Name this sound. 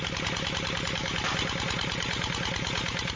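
small engine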